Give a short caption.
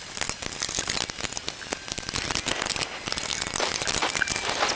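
Metal sub panel cover being handled and fitted: irregular clicks, rattles and knocks.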